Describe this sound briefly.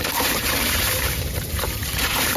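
Hands squeezing and crumbling a wet sand-cement block over a bowl of water: gritty crunching, with wet crumbs and water trickling and splashing into the bowl.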